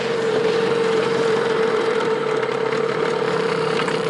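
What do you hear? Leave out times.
Hidea 9.8 outboard motor running with a steady drone that begins abruptly.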